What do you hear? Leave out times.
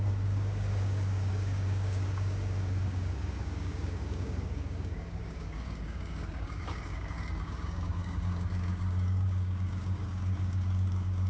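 1975 Chevrolet P30 step-van's gasoline engine idling with a steady low hum.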